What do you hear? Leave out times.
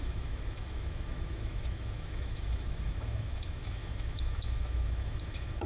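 Computer mouse clicking.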